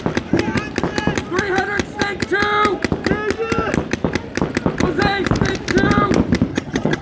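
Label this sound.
paintball marker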